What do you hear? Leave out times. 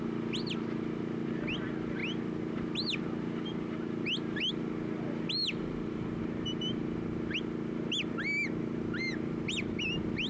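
Sheepdog handler's shepherd whistle giving commands to his working dog.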